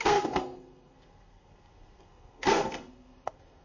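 Two loud, sharp metallic strikes about two and a half seconds apart, each with a short ringing tail, followed by a light tick: fasteners being driven into the plywood of a rabbit nesting box.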